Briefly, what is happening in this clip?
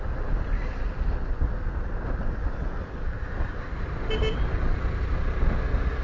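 Motorcycle riding at road speed, its engine running under a heavy wind rumble on the microphone.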